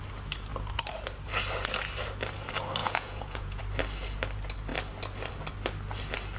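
Biting into a strawberry coated in a hard pink chocolate shell: the shell cracks with a sharp snap about a second in, then crackles and crunches as she chews, with scattered smaller clicks after.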